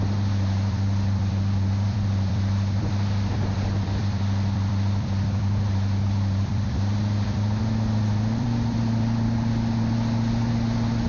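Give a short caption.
Mastercraft Prostar 190 ski boat under way at speed: the steady drone of its inboard V8 engine over the hiss of spray and wind along the hull.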